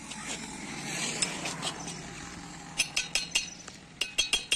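Metal striking metal with a ringing clink, in two quick runs of taps: about five strikes starting about three seconds in, then after a short pause another rapid run of about six.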